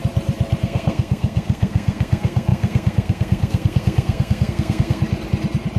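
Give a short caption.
Boat engine running steadily at a constant speed with a rapid, even chug.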